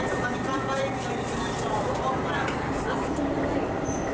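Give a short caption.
Diesel railcar running along the line, heard from inside the passenger cabin: a steady, loud noise of engine and wheels on the rails.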